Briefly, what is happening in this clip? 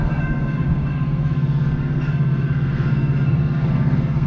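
Approaching CN freight train's diesel locomotive sounding its horn for the level crossing.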